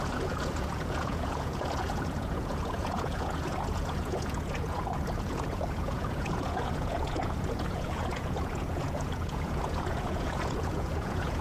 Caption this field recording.
lapping waves of the ijsselmeer, the city, the country & me: june 20, 2011